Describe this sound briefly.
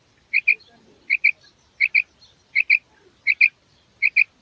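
Female rain quail calling.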